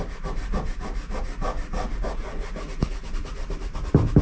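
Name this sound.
fabric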